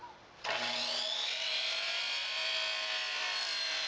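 Power chop saw switched on about half a second in, its motor whine rising quickly and then holding steady as the blade cuts through the wooden stock of an air rifle.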